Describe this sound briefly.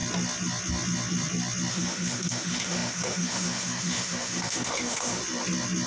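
Steady electrical hum and hiss from a switched-on mixer and speaker system.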